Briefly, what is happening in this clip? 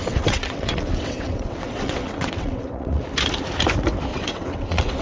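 Scattered knocks and clicks of a climber's boots and gear against a steel lattice tower while climbing down, over a steady low rumble.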